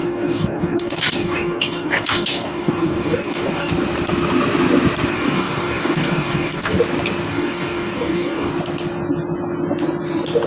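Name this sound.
computer keyboard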